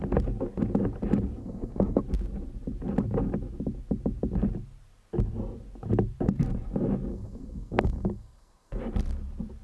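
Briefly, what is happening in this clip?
Wind buffeting the microphone.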